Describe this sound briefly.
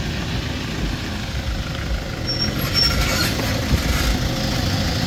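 Slow stream of cars, vans and pickups passing close by on a wet, broken road: engines running at low speed with tyres rolling through mud, puddles and loose gravel.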